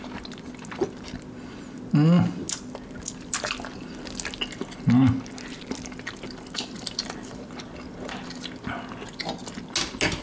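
Close-up wet mouth sounds of people slurping and chewing cheesy instant noodles, with many small clicks and ticks of chopsticks and sticky food. Two short vocal sounds break in, about two and a half and five and a half seconds in.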